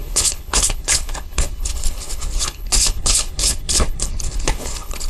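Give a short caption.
A deck of tarot cards being shuffled by hand.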